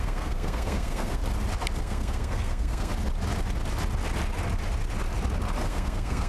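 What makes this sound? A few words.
jet airliner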